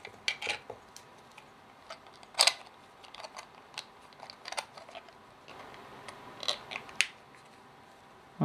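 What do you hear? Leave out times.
Irregular clicks and taps of a black plastic radio case being handled and its parts pressed together by gloved hands.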